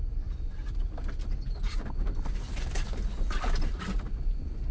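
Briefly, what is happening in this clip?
Jeep Gladiator Rubicon crawling along a rough wooded trail: a steady low engine and tyre rumble with many sharp clicks and knocks over the first two-thirds, settling into a steadier engine note later on.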